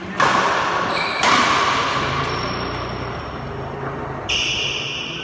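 Two sharp racket-on-shuttlecock strikes about a second apart, each ringing on in the hall's echo. A high squeak starts suddenly near the end.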